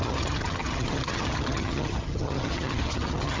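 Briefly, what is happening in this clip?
Mountain bike riding fast down a dirt and gravel trail: steady wind noise on the microphone and tyre roar, with frequent knocks and rattles from the bike over bumps.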